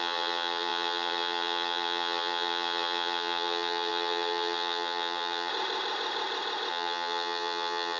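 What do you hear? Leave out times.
Simulated diesel engine idling steadily with a rattle, as played by an RC construction model's engine sound module.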